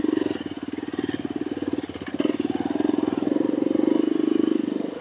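Off-road motorcycle engine idling with a fast, even pulse; it grows louder about three seconds in and drops back near the end.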